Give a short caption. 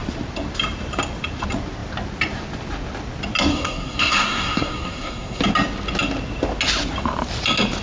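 Hand tools and metal engine parts clinking and clanking at irregular intervals during the engine teardown, some strikes ringing briefly like struck metal.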